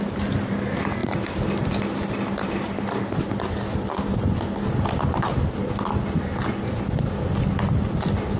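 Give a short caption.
Paper crinkling and tearing as a folded paper PIN mailer is handled and its perforated side strips are pulled off.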